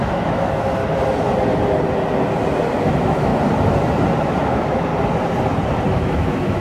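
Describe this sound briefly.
Seibu 9000 series electric train pulling into the platform and braking to a stop.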